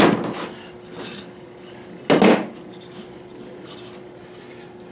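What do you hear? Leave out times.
Wooden fence slats and a cleat being slid and knocked about on a plastic folding workbench as they are squared up: a few short scrapes and knocks.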